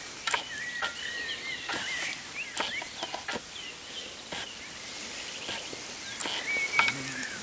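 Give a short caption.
Puppies and their mother play-fighting.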